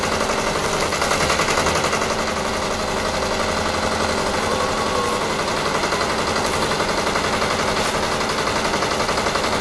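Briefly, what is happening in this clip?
Continuous crackling and sizzling of electric arc (stick) welding on steel, steady in level, with a faint hum beneath.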